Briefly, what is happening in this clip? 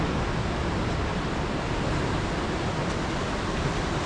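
Steady wash of surf breaking on a beach.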